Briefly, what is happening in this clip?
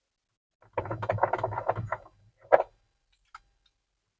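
Hard plastic clicking and rattling as hands work the latches of a refrigerator's interior lamp cover.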